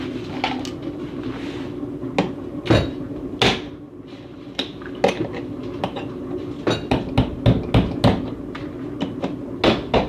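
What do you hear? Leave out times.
Metal clicks and clinks of pliers and a steel mounting bracket against the dishwasher's metal top frame as the bracket is fitted and its tabs squeezed.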